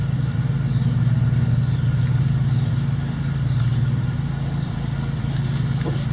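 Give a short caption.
A steady low mechanical hum, like a motor or engine running, runs throughout. Over it, chickens give a few soft, short clucks now and then.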